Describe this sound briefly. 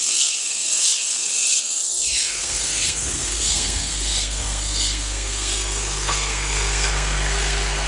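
Rotary cap wadding machine running: a steady hiss and rasping with a fast, regular ticking as caps index through the pressing turret.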